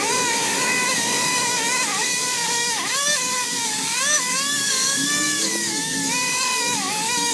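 Chainsaw running at high speed as it cuts tree branches, its pitch dropping and rising again several times as the chain bites and clears.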